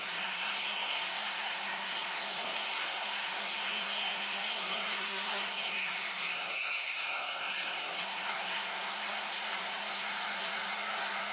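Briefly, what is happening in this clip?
Drill-bit sharpening grinder running with a steady hum while its wheel grinds a 9/16-inch steel drill bit held in a sharpening jig, a continuous rasping grind.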